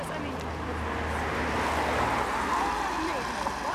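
Steady engine and tyre noise of a moving car, heard from inside the cabin, with faint voices talking under it.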